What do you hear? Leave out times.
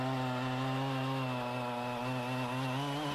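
Stihl MS 460 two-stroke chainsaw cutting into a thick jackfruit tree trunk.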